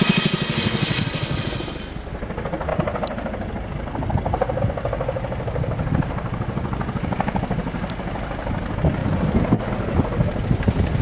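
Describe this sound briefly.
RAF Chinook tandem-rotor helicopter running close by.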